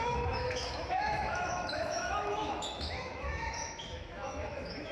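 A basketball game on a wooden sports-hall court: indistinct players' shouts and calls over a ball bouncing, all echoing in the large hall.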